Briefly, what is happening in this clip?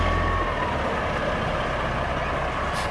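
A 1984 Peterbilt 359's Caterpillar 3406B six-cylinder diesel running.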